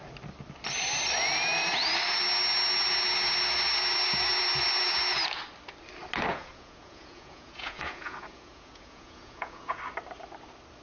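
Electric drill spinning up with a rising whine, then running steadily for about four and a half seconds as a twist bit bores into a buckeye nut, and stopping. A sharp click follows, then a few light clicks and taps of handling.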